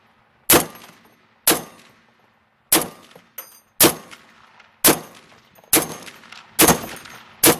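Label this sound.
rifle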